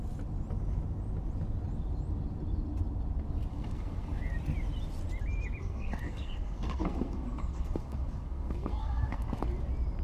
inside the pool, mariborski otok - with clogs ...
walking, dry leaf here and there, winds, two boys skating in smaller pool, birds